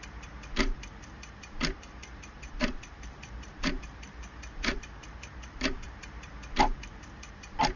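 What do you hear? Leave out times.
Clock ticking.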